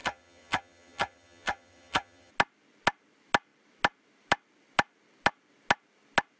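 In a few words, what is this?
metronome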